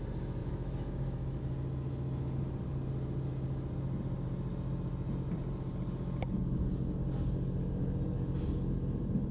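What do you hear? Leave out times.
A JR Hokkaido H100 DECMO diesel-electric railcar pulling away from a station and running on, heard from inside the passenger cabin. Its engine drones steadily.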